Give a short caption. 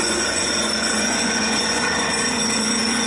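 Borewell drilling rig powered by an Atlas Copco XRV 1200 air compressor, running steadily as compressed air blows water and cuttings out of the casing. It is a constant, unchanging machine noise with several held tones over a hiss of rushing air and water.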